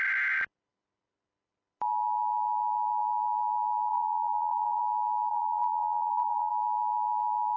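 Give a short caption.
Emergency Alert System signal.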